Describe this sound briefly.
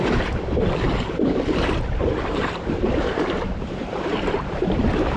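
Water sloshing and splashing around the legs with each step of wading through shallow river water, with wind noise on the microphone.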